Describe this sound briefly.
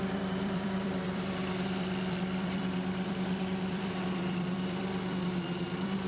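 Engine of a Walker T27i riding mower, a Kohler EFI V-twin, running under way.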